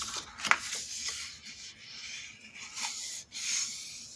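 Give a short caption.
Sheets of white cardstock rustling and rubbing as they are slid, folded and pressed flat by hand.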